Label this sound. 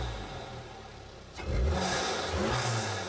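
car engine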